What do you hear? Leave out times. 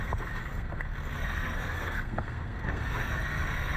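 Steady wind buffeting the microphone aboard a sailboat under way, with water rushing along the hull.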